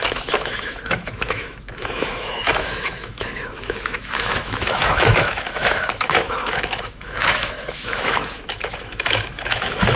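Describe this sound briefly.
Rustling and crinkling handling noise with many scattered light clicks and knocks, irregular throughout, with no steady tone or rhythm.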